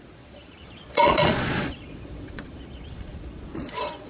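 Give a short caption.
Steaks sizzling over campfire coals.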